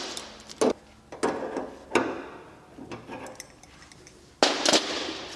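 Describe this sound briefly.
Gloved hands fitting a filling valve onto brass boiler isolation valves and copper pipe tails: scattered small clicks, knocks and rubbing of metal fittings and gloves.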